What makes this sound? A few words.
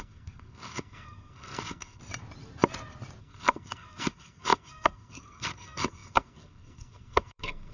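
mortar and pestle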